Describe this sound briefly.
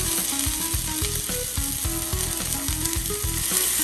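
London broil sizzling as it sears in hot oil and butter in a cast iron skillet, turned onto its edges with metal tongs to brown them.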